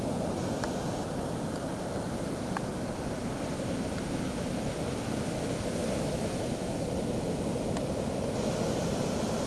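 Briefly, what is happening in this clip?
Steady roar of ocean surf breaking on a sandy beach, mixed with wind on the microphone.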